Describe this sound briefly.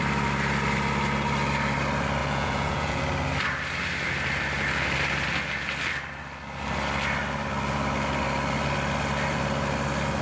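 Lamtrac LTR6125 forestry mulcher running steadily, its engine and Denis Cimaf mulching head working.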